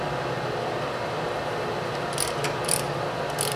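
A wrench working a fitting on a snowplow's hydraulic pump: a few short, sharp metallic clicks from a bit under two and a half seconds in, over a steady background hum.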